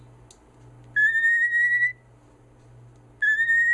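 Cockatiel whistling two clear notes, each about a second long and rising slightly in pitch, about two seconds apart. The two notes are a counted answer to a counting question.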